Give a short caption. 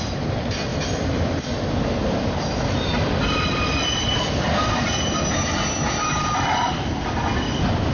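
Autorack freight train rolling past close by: a steady rumble of steel wheels on rail, with high-pitched wheel squeal coming and going over it.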